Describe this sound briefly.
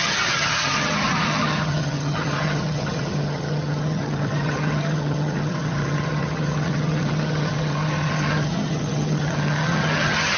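250cc sportbike engines being revved hard at a drag-race start line. The revs rise and fall in repeated quick blips.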